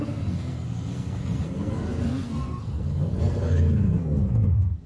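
Snowmobile engine running as it tows an inflatable banana boat over snow. Its pitch rises and falls, and it swells loudest about four seconds in before cutting off suddenly near the end.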